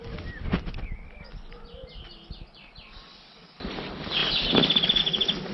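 Woodland songbirds calling, with short whistled notes and a quick run of chirps. About three and a half seconds in, a louder noisy background comes in suddenly and a bird gives a fast, even trill of about ten notes lasting roughly a second.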